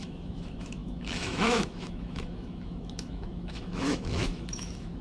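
The zipper of a fabric laptop bag being pulled in two strokes, one about one and a half seconds in and one about four seconds in, with small clicks and rustles of handling the bag.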